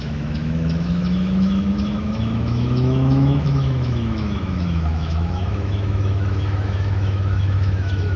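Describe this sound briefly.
An engine revs up.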